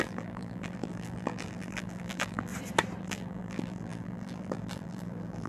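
A tennis ball is struck hard on a serve about a third of half a second in. Lighter ball hits and bounces follow, with shoes scuffing and shuffling on a clay court, over a steady low hum.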